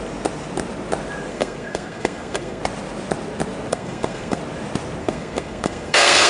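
Fingertips tapping lightly and rhythmically on a person's head, about three soft taps a second. About five and a half seconds in, a loud steady whirring hiss starts abruptly.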